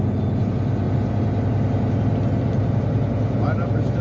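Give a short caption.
Semi-truck engine running steadily while driving, heard from inside the cab as a continuous low drone.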